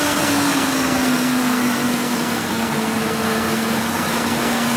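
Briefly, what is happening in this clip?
Commercial blender motor running steadily, blending a milk-and-fruit milkshake in its jar.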